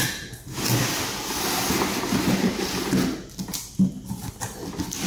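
Cardboard box and packaging scraping and rustling as a large plastic toy is slid out of it, with a few sharp knocks along the way.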